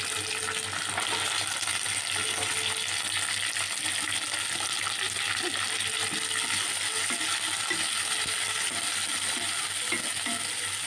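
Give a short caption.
Chopped onions tipped into hot oil in a pan, sizzling steadily while a spatula stirs and scrapes them around.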